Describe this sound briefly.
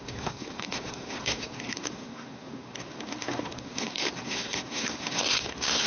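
Tape being peeled off a rolled diamond painting canvas, in short, irregular rips, with the canvas's plastic cover film crinkling as it is handled.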